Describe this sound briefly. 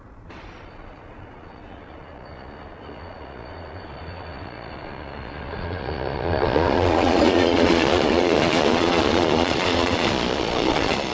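Train running on rails, its wheels clicking rapidly over the rail joints.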